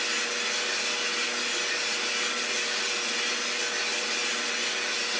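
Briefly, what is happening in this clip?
Iroster 600 coffee roaster running steadily mid-roast: an even rushing noise with a constant hum underneath.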